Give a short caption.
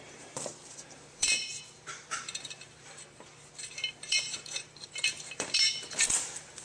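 Metal clinks of needle-nose pliers and carburetor parts being handled and set down on a steel workbench: a scattering of sharp, ringing clicks.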